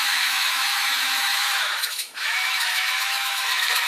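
Hand salt and pepper mills being twisted, a steady gritty grinding, with a brief pause about two seconds in.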